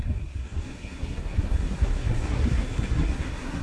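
Wind rumbling over the camera microphone as a mountain bike rolls downhill on asphalt, with tyre noise underneath.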